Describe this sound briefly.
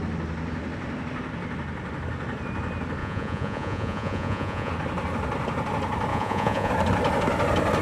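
Miniature train heard from on board: a loud, steady rumble of the locomotive and cars with rapid clicks of the wheels over the rail joints.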